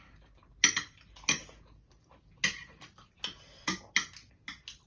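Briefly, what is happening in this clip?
Metal chopsticks and forks clinking and tapping against ceramic plates while dumplings are picked up. The clinks are short and irregular, with quiet gaps between them.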